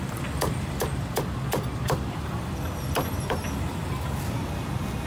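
Cleaver chopping roast pork belly on a thick round wooden chopping block. Five quick strokes come at about three a second, then two more after a short pause, over a steady low hum.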